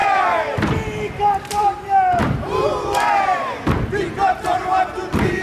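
A group of men chanting and shouting a Māori haka in unison, their voices rising and falling in forceful lines. Heavy thumps land about every second and a half, in time with the chant.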